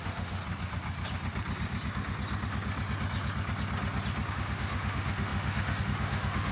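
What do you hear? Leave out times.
Diesel tractor engine running with an even, regular firing beat, drawing closer and getting steadily louder.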